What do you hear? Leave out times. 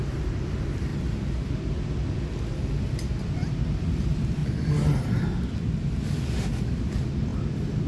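Steady low rumble of an EMU900 electric multiple unit's wheels and running gear, heard inside the passenger cabin as the train slows into a station.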